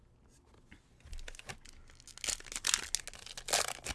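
Foil wrapper of a Pokémon card booster pack being torn open and crinkled by hand. There is a soft thump a little over a second in, then several short bursts of tearing and crinkling in the second half.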